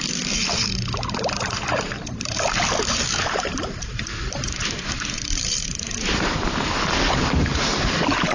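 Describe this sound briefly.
Steady mechanical whirring with fine clicking from kayak fishing gear.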